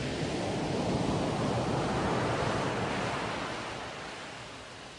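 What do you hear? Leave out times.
Waves breaking on a sandy beach with wind on the microphone.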